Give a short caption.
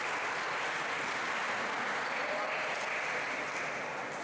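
Steady, loud din of a large sports hall: an even wash of noise with faint voices mixed in.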